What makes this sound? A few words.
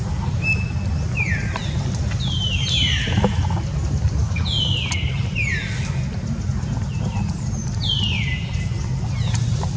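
animal calls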